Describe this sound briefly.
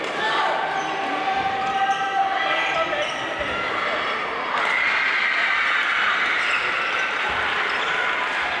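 A badminton doubles rally in a large hall: rackets striking the shuttlecock and shoes squeaking on the court floor, with voices echoing around the hall throughout.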